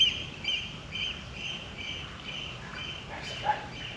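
A small bird chirping over and over, short high chirps about three a second.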